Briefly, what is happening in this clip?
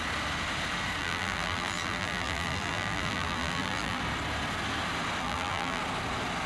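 Heavy diesel construction machinery, a bulldozer and a dump truck, running steadily.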